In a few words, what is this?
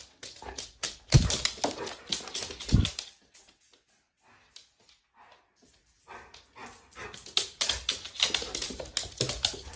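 dog claws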